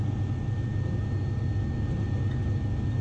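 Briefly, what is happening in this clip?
Bell 407 helicopter in flight: its main rotor and Rolls-Royce 250 turboshaft engine make a steady, even low drone with a thin, constant high whine over it.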